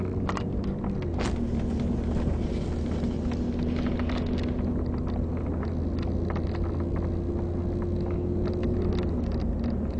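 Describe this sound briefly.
A car's engine and road noise heard from inside the vehicle as it drives along a snow-covered road.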